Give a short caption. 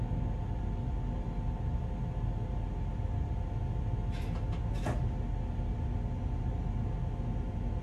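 Bombardier Traxx class 186 electric locomotive rolling along the track, heard from inside its cab: a steady low rumble under a constant two-tone electrical hum.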